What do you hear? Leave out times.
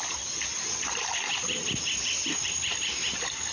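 A steady high-pitched drone of insects chirring in grass, with scattered rustles and knocks from someone wading through tall grass and weeds.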